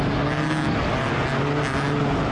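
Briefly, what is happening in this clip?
Four-cylinder Stinger 8 race car engine heard onboard. It runs loud and continuous, revving up and falling back over and over with the throttle, with the engines of the surrounding pack of race cars mixed in.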